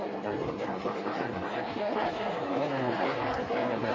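Crowd chatter: many children and adults talking at once in a steady babble that grows slightly louder.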